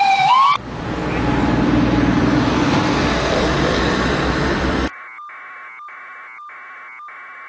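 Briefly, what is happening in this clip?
Loud vehicle noise.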